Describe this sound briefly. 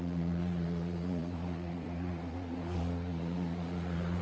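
Masport 60V battery lawn mower running and cutting grass: a steady motor-and-blade hum with a hiss of cut grass. It fades as the mower moves away.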